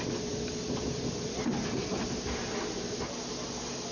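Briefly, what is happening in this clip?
Steady hum of a standing narrow-gauge steam locomotive while it is coupled to a coach.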